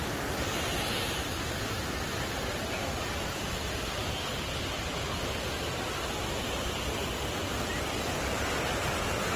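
Monsoon-swollen river water rushing steadily over rocky rapids.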